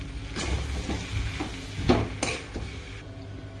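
A slotted steel spatula scrapes and knocks against a metal kadhai while stirring mashed potato and spices for samosa filling. A few sharper scrapes stand out, one about half a second in and two around the two-second mark, over a low sizzle from the hot pan.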